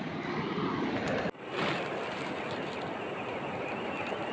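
Steady outdoor hiss of water, broken by an abrupt cut about one and a half seconds in, after which the hiss goes on brighter with faint scattered ticks.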